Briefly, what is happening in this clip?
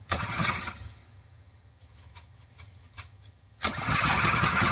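Predator 212 single-cylinder four-stroke engine being pull-started: two short bursts early on.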